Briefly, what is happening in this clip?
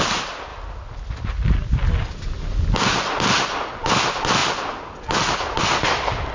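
Semi-automatic pistol fired in rapid pairs of shots at close targets, about two dozen sharp bangs in all.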